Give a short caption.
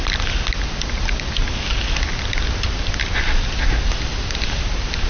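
Footsteps crunching through thin snow and dry grass, with scattered small clicks and rustles from clothing and gear.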